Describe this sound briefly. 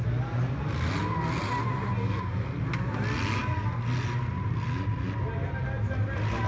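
A pack of banger-racing cars' engines revving together, the pitch rising and falling.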